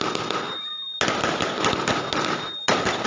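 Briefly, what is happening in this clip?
Aerial fireworks going off in rapid crackling and popping bursts of shells and firecrackers.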